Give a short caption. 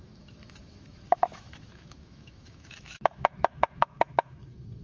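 Food being prepared by hand: scattered small clicks and knocks as chopped fish roe and herbs are handled and scraped into a metal pan with a cleaver.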